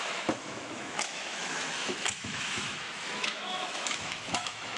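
Ice hockey play: skates scraping on the ice under a run of sharp clacks of sticks and puck, the loudest about half a second in.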